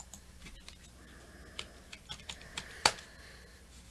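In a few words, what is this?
computer mouse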